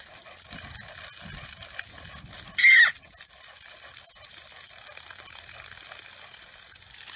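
Garden hose spraying water onto grass, a steady hiss. About two and a half seconds in comes one short, loud, high-pitched squeal, likely from the toddler playing in the spray.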